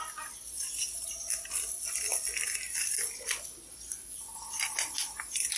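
Cleaver cutting a bunch of scallions on a wooden chopping board: a few scattered sharp knocks and crisp crunches, several in quick succession near the end.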